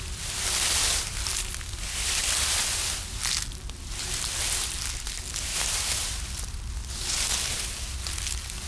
path of seasons, july meadow, piramida - tall grass, mown meadow, walking with naked feets